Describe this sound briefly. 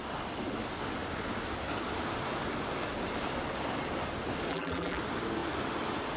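Steady wind noise on the microphone over the wash of sea waves.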